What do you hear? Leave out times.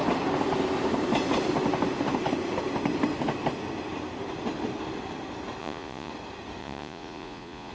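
JNR 113 series electric train passing close by. Its motor whine rises slowly in pitch as it gathers speed, over a steady rumble and the clack of wheels over rail joints.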